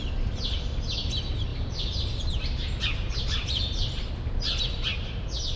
early birds at riad Denis Maisson
(Sony PCM D50, Primo EM172)
Marrakesh, Morocco, February 2014